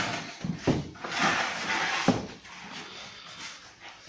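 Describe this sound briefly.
A long wooden baker's peel working a tray of prosphora loaves in the mouth of a wood-fired bread oven.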